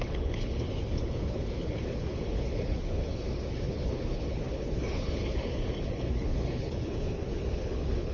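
Steady low rushing background noise, with a few faint clicks near the start and once near the end.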